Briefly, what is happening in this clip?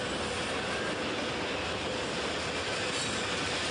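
Freight train cars (tank cars and covered hoppers) rolling past steadily, a continuous rumble and clatter of steel wheels on rail, with a faint steady squeal running under it.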